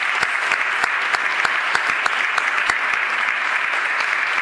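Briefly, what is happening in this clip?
Audience applauding.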